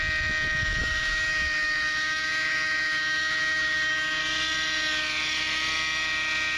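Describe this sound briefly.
Thunder Tiger 30-size nitro RC helicopter in flight: its two-stroke glow engine and rotors run with a steady high whine, with a few bursts of low rumble.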